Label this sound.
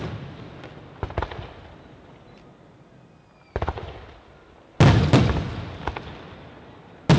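fireworks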